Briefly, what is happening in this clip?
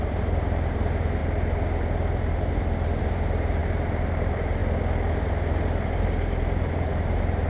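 Wind rush on the microphone of a BMW F800GS motorcycle under way, over a steady low drone of the engine and road.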